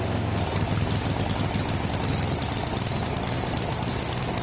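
Gas-engine two-stage snowblower running steadily, its auger churning through snow and the chute throwing it out.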